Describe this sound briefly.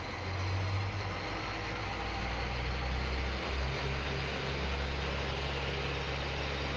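Underfloor diesel engines of an NI Railways CAF Class 3000 diesel multiple unit working under load as the train pulls away.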